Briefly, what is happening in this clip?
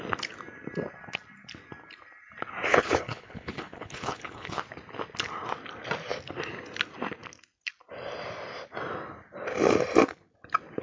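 A person chewing and crunching a mouthful of rice with spicy pickled pork trotter, with irregular mouth clicks and smacks.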